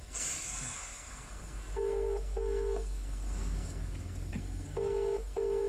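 Ringback tone of an outgoing phone call on speakerphone: a double ring, two short tones in a pair, repeating every three seconds while the call waits to be answered. A low hum sits under it.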